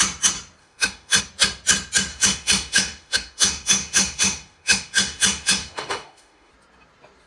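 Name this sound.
hammer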